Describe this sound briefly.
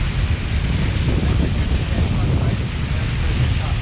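Outboard motor running steadily as the boat travels at speed, with wind buffeting the microphone and the rush of the wake.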